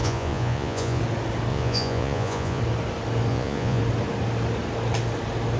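Low, steady machine hum in a cow barn that swells and dips about twice a second, with a few faint clicks and one brief high chirp about two seconds in.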